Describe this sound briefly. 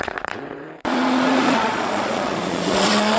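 Rally car engines at full throttle on a snow stage: the first car's revs rise and fall several times as it lifts and shifts gears while passing.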